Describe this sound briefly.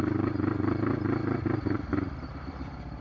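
Quad engine heard from onboard, running on throttle.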